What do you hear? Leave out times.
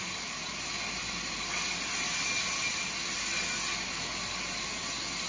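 Band sawmill cutting lengthwise through a large log: a steady machine running with a constant hissing rasp of the blade in the wood.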